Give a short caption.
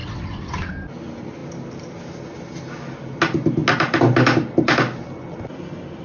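Stone mortar and pestle handling crushed green cardamom: a soft rustle early on.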